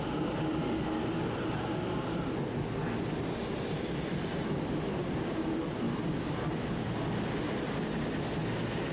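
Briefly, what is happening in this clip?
Seibu 6000-series electric train pulling out and picking up speed. Its traction motors whine, rising in pitch several times, over the rumble and clatter of the wheels on the rails.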